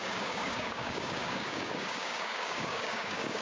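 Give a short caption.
Steady rushing hiss of floodwater running out of an overflowed pond and across the ground.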